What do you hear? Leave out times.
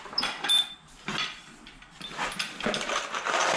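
DeWalt cordless impact driver driving 2-inch screws into pine 2x4 framing, rattling in repeated short bursts with pauses between screws.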